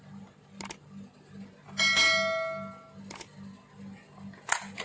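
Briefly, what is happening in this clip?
Light plastic-and-metal clicks and knocks as a holographic sight is pushed onto the rail of an airsoft HK416 AEG.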